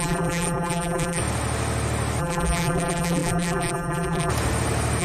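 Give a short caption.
Hydraulic car baler running with a steady low machine drone while it crushes a scrap car shell.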